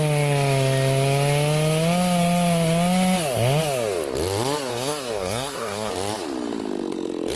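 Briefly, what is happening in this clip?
A new, not yet broken-in Farmertec Holzfforma G660 two-stroke chainsaw with a 36-inch bar cutting a dry hardwood log. The engine is under load and its pitch wavers as it bogs and recovers.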